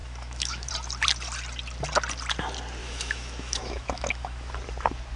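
Makgeolli poured from a plastic bottle into a small metal bowl, trickling and dripping, with many small scattered clicks.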